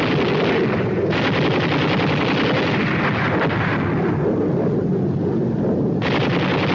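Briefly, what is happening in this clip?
Machine-gun fire and explosions of a fighter's strafing attack.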